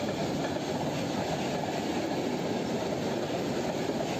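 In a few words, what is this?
freight train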